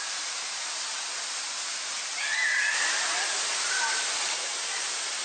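Steady rushing hiss of outdoor background noise, with a few brief faint high chirps about two and a half and three and a half seconds in.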